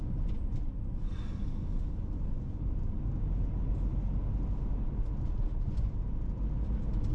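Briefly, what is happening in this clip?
Steady low rumble of a car driving, heard from inside the cabin: tyre and road noise with the engine underneath, plus a few faint ticks and knocks.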